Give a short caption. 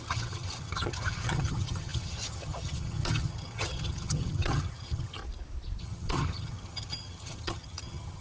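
Axe chopping into a pig's head on a wooden stump.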